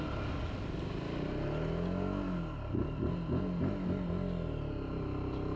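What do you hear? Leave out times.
Zontes U125's 125 cc single-cylinder engine running, over steady tyre hiss on a wet road.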